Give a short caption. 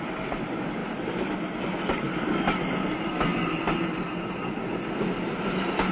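Railway station ambience.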